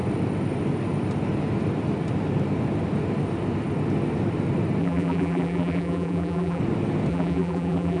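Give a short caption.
Mercedes-Benz Actros lorry cruising at steady road speed, heard from inside the cab: a constant low engine drone with tyre and road rumble. A faint high whine sits above it and slowly drops in pitch.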